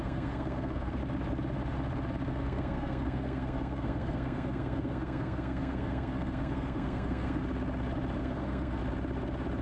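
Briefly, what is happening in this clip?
Landini Trekker 85 crawler tractor's Perkins diesel engine running steadily under load as it tows a land roller, heard close from the driver's seat. The drone is even and unchanging.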